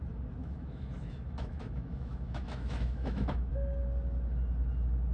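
Steady low rumble and hum inside a Tokaido Shinkansen passenger car standing still. A short run of clicks and rustles comes in the middle.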